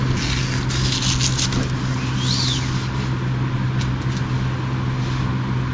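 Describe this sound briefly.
Steady low mechanical hum of a running motor, even in pitch and level throughout.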